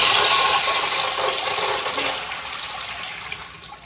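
Flushometer toilet flushing: water rushing through the bowl, fading steadily over the few seconds.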